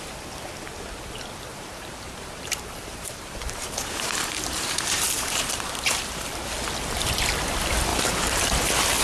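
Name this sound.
stream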